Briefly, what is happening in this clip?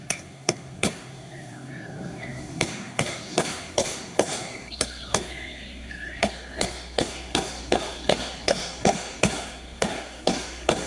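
A hammer pounding a wooden stake into the ground with sharp, evenly spaced blows.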